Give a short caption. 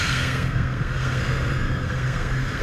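Steady rushing wind buffeting a skydiver's helmet-camera microphone in freefall.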